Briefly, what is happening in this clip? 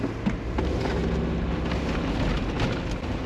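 Mercedes G-Class driving through a water-covered dirt track, heard from inside the cabin.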